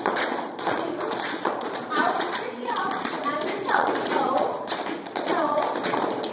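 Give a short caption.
Children's tap shoes clicking on a hard floor in irregular, overlapping taps from several dancers, with voices talking throughout.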